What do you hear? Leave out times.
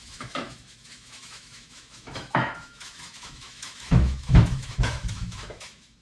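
Kitchen clatter of dishes and utensils being handled, with a string of clicks and knocks and a few heavier thumps; a ceramic bowl is handled and set down on a stone countertop.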